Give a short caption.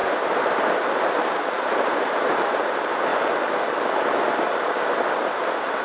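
Onboard audio of a ZOHD Nano Talon FPV plane in flight: a steady rush of air and propeller noise, with a faint steady whine from its electric pusher motor.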